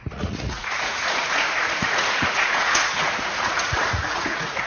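Conference audience applauding: many hands clapping, building up over the first second and then holding steady.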